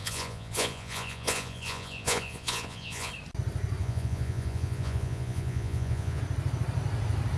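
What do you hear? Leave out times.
Metal strainer and pot clinking and knocking as pounded crab is pressed through by hand.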